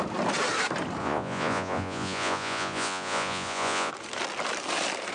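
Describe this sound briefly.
A small boat under way, with wind buffeting the microphone and irregular knocks and splashes over a steady rush of noise.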